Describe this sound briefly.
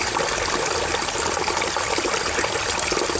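Wetland ambience: a steady hiss of trickling water.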